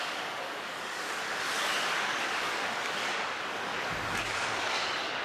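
Hockey arena crowd cheering, a loud steady roar that swells and eases, with a low rumble joining about three and a half seconds in.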